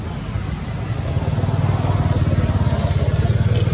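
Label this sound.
vehicle engine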